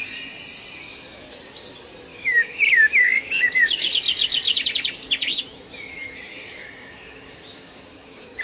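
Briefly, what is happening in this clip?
Several wild birds singing and calling together: short chirps and whistled slides, with bursts of rapid trills, over a faint steady low hum.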